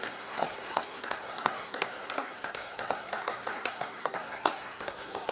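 A large crowd of schoolchildren applauding in a reverberant hall, with a few loud claps keeping a steady beat of about three a second over the general clapping. The applause starts to die away near the end.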